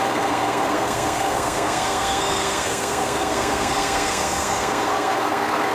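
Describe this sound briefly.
Angle grinder running continuously against steel, grinding the broken disc-harrow part.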